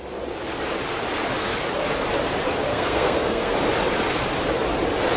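Ocean waves washing with wind, a steady rushing noise that fades in from silence and slowly builds.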